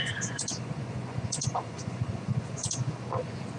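Computer mouse clicks, three of them about a second apart, each a quick press-and-release pair, faint over room tone.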